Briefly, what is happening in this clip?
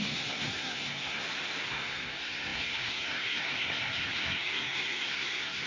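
Sea waves breaking on a pebble beach and washing up over the stones as a steady hissing rush.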